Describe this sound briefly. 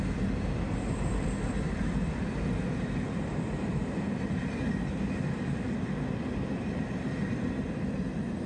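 Irish Rail 071 class diesel-electric locomotive, with its EMD 12-cylinder two-stroke diesel, sounding three short horn blasts as it approaches.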